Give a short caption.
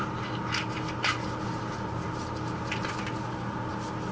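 Small clicks and light scratches of gloved hands lighting a candle.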